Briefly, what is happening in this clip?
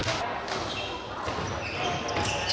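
Basketball game sounds in a large sports hall: the ball bouncing on the wooden court amid players' indistinct shouts, all with a hall echo.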